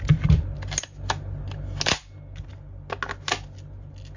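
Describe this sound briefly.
Irregular plastic clicks and knocks of a GHK G5 gas-blowback airsoft rifle and its gas magazines being picked up, handled and set down.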